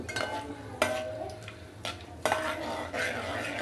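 Whole spices sizzling in hot oil in a cooking pot while a spatula stirs them, knocking against the pot four times with a short metallic ring.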